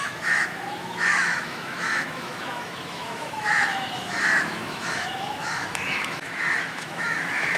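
Crows cawing repeatedly in short, harsh calls, roughly one a second. Underneath, a faint tone slowly rises and falls.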